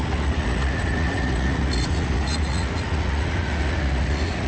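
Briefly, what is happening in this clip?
Busy road traffic, mostly motorbikes and scooters.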